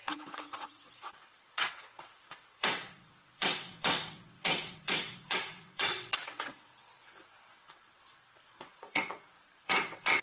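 Hammer striking steel at the rear strut's lower mount on a Chevrolet Lumina: sharp blows with a short ring after each, coming in uneven bursts. The longest, hardest run falls in the middle, about two blows a second. It is work to knock the strut-to-knuckle bolt free.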